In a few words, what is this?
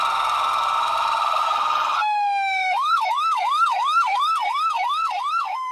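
siren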